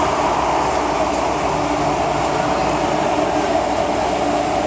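Interior running noise of an MTR M-Train metro car, heard beside the doors: a steady rumble of wheels on rail and car body, with a low steady hum under it.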